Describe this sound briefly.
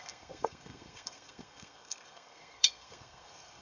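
Scattered metallic clicks and clinks as a new rear shock absorber is fitted to its mounts under a Chevy S10 pickup.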